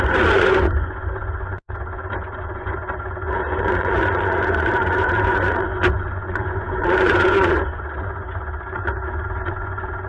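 Lawn tractor engine running and being throttled up and down. It is loud at the start, eases off about a second in, surges again briefly around seven seconds, and picks up once more near the end. A sharp click comes about six seconds in.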